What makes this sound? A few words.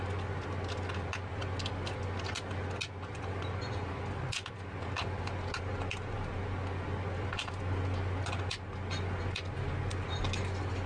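pop-it toy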